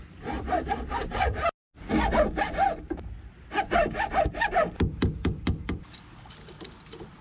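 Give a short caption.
Carpentry tool sounds in a string of short clips. A cordless drill spins up in three brief bursts, and between them come runs of quick, evenly repeated strokes of hammering and sawing on wood.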